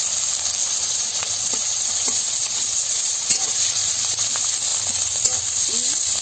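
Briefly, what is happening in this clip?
Sliced onions, garlic and chillies sizzling in hot oil in a kadai, freshly added and frying toward brown, stirred and scraped with a metal spatula.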